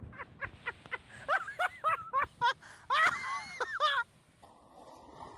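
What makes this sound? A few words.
clip audio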